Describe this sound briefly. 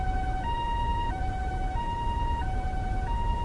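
Japanese ambulance siren sounding its two-tone high-low call.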